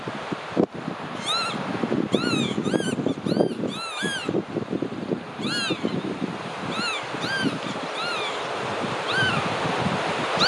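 Marsh sandpiper calling: short clear whistled notes, each rising then falling in pitch, given singly and in quick runs of two or three at irregular intervals, over a steady low background noise.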